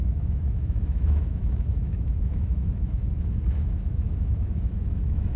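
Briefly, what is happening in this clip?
Steady low rumble inside the cabin of an Airbus A380 rolling along the ground.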